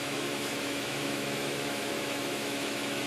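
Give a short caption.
Steady mechanical hum with a constant low drone, like a fan or air-conditioning unit running, unchanged throughout. A single short high squeak sounds just after it begins.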